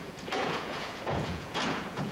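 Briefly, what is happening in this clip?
Footsteps on a stage floor.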